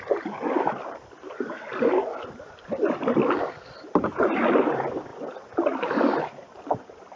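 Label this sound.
canoe paddle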